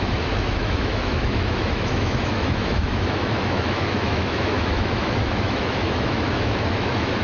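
Niagara Falls: a great mass of water pouring over the brink, a steady deep rushing noise without a break.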